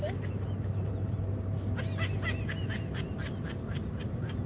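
Steady drone of an airliner cabin in flight: engine and airflow noise with a low hum. About two seconds in, a quick run of short, high squeaks.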